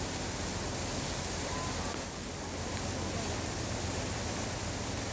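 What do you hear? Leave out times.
A passenger boat under way: its engine runs steadily with a low, fast pulse beneath a constant rush of water and wind.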